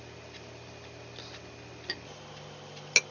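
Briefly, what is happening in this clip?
A wooden spoon knocking against a glass mixing bowl while rice is scooped out: five light, sharp clicks spread out.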